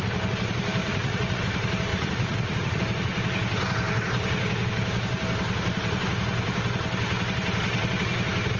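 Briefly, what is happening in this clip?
Motorcycle engines idling steadily at close range.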